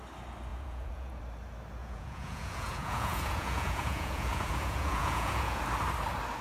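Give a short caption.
NSB Class 73 electric multiple unit passing at speed: a rushing noise of wheels on rail and moving air, with a low rumble.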